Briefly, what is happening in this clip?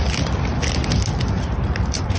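Steps crunching and crackling on crushed stone and dry leaves, over a low rumble on the microphone.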